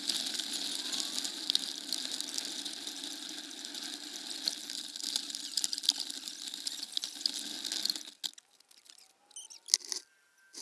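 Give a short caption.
Stroller wheels rolling and rattling over the ground, picked up through the stroller frame the camera rides on, with a dense stream of small ticks.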